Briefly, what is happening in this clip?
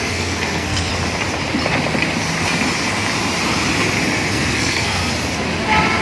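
Road traffic running steadily, with several short vehicle horn toots from passing traffic.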